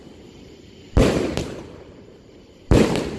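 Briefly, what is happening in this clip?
500-gram Magical Barrage fireworks cake firing shot after shot.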